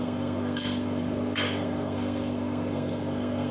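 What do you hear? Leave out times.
Light clinks against ceramic dishes as almonds are taken from a saucer and dropped onto a bowl of food.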